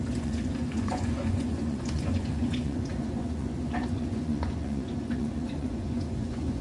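Steady low kitchen hum, with scattered light clicks and crackles as bamboo chopsticks work pieces of chicken through a bowl of wet breading.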